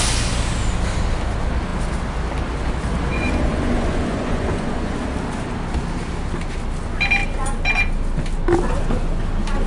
Bus ride ambience singapore door open bus buzzer
Zoom H4N